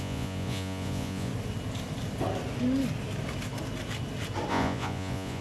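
Steady low background hum of a working kitchen, with a few brief murmured voices and some faint clicks.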